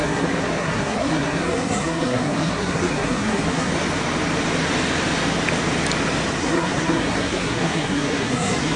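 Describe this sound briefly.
Narrowboat's diesel engine running steadily under way.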